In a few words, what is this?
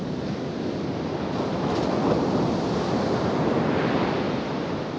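ocean waves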